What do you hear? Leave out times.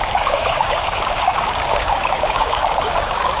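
River water flowing and trickling steadily, an even, unchanging rush of running water.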